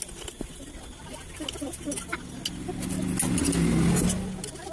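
Light metallic clicks and clinks of a wrench working the cylinder-head nuts on a scooter engine. A low hum swells up about halfway through, then stops about a second before the end.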